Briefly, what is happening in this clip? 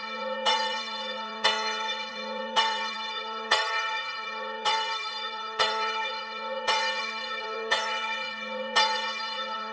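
Swinging church bell heard up close in its belfry.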